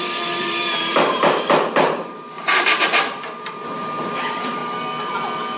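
Woodshop work noise: a steady machine hum under a cluster of knocks and clatter from about a half to one and a half seconds in, then a short burst of noise around three seconds.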